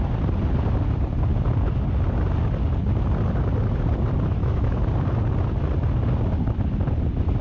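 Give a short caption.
Loud, steady wind noise buffeting the microphone of a camera on a BMW R1250GS Adventure motorcycle riding at road speed, a low rushing that never lets up.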